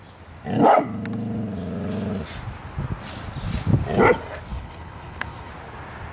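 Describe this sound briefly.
German shorthaired pointer barking with a toy football held in its mouth.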